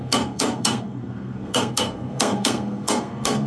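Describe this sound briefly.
Hammer blows on metal, each with a short metallic ring: a quick run of four, a pause.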